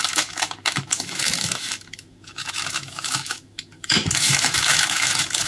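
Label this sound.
plastic bag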